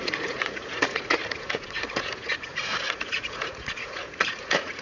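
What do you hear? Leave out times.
Longboard wheels rolling on an asphalt bike path: a steady rolling hum with frequent clicks and ticks from bumps and cracks in the pavement.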